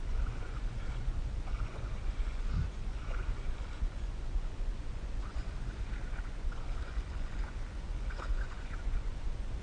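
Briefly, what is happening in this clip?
Canoe paddling.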